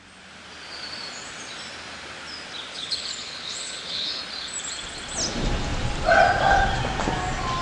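Outdoor ambience of small birds chirping and twittering in short high calls. About two thirds of the way in, lower, louder calls of domestic fowl join over a general outdoor hum.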